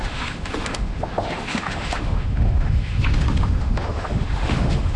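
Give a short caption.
Shallow seawater sloshing and splashing, with a low wind rumble on the microphone and scattered small clicks and crackles.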